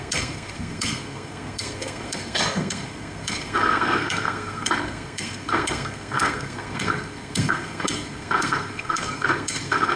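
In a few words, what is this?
ticking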